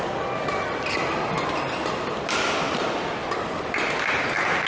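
Badminton hall ambience: a sharp single hit about two and a half seconds in, then from near the end a run of sharp racket hits over a burst of clapping.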